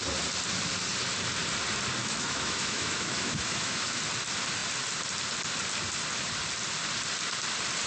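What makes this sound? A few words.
rain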